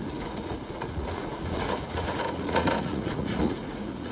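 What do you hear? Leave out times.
Gelmerbahn funicular car running down its steep track: a steady clattering of the car and its wheels on the rails, with creaks and many small clicks.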